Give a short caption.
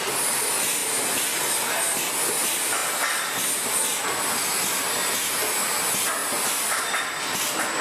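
Arepa production line machinery running: conveyor belts and the forming machine give a steady mechanical clatter and hiss, with high squeals several times.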